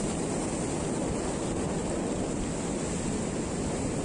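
Sea surf breaking and washing against a rocky shore in a steady wash, with wind rumbling on the microphone.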